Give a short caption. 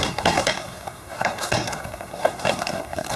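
Stiff clear plastic blister packaging clicking and crackling as a microphone is worked out of its moulded tray: an irregular scatter of sharp clicks.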